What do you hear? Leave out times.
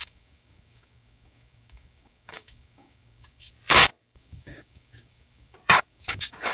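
Scattered clicks and clinks of small hand tools and metal parts as a steel RC suspension link rod is gripped in pliers and a screwdriver is brought to its rod end.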